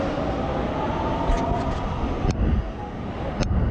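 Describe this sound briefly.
Electric rail train pulling out of the station.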